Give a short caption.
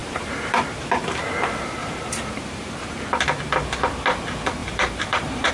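A small screwdriver working tiny screws out of a Commodore 64 keyboard's frame.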